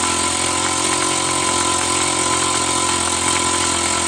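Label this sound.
steam engine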